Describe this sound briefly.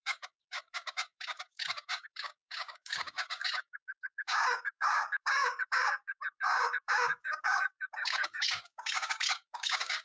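Caged chukar partridge calling in rapid runs of short notes.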